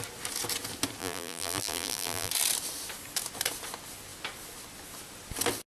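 A ferret scrabbling and climbing on plush hot water bottle covers in its cage: an irregular run of scratchy rustles and light clicks from claws and fabric, busiest around two to three seconds in, with one sharper knock just before the sound cuts off near the end.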